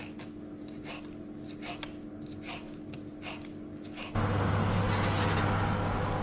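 Kitchen knife chopping fresh parsley on a plastic cutting board: irregular sharp taps over a low steady hum. About four seconds in, a louder steady rush with a low drone takes over, from a running oven with its door open.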